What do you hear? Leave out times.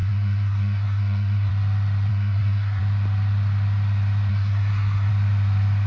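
Tractor engine running at a steady pitch as it pulls a trailed crop sprayer across a wheat field, slowly growing louder as it comes nearer.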